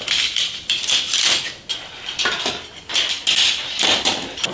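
Big Agnes Fly Creek HV UL1 shock-corded aluminium tent pole being unfolded, its sections clicking and clinking against one another as they are drawn apart and seated together, in a string of irregular light clicks.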